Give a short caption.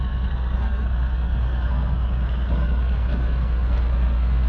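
Heritage diesel locomotive engine running under power, its deep rumble growing louder as the train approaches.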